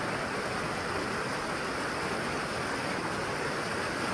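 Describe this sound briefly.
Fast, shallow mountain river rushing over rocks and boulders, a steady, even wash of water noise.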